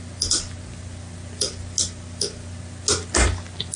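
Several faint, scattered clicks of a computer mouse against near silence.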